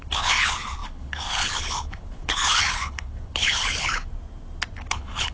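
Small aluminum nozzle enclosure being twisted open by hand, its lid grating on the threads in a series of short rasping strokes, about one a second.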